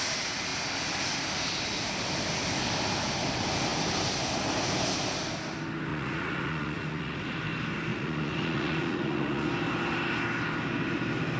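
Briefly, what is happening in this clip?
Antonov An-124's four D-18T turbofans running at high power: a loud jet roar with a steady whine.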